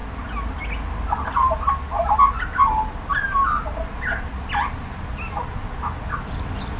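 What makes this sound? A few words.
magpie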